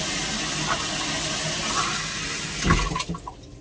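Kitchen tap running as water is measured out into a cup. Near the end there is a short knock and the flow stops.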